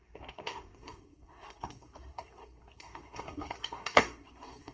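A pen scribbling on paper as a drawing is coloured in: quick, irregular scratchy strokes and taps, with one sharper knock about four seconds in.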